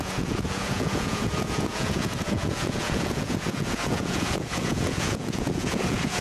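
A Mitsubishi car's engine and wind noise, heard inside the cabin, as the car accelerates hard at high speed, from about 127 to 164 km/h.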